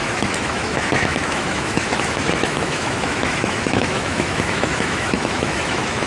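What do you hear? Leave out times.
Heavy monsoon rain falling on a flooded street: a steady hiss with frequent sharp taps of drops close to the microphone.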